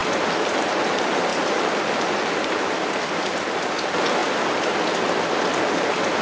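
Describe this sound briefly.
Heavy rain falling steadily: a dense, even hiss of rain with scattered sharp drop ticks.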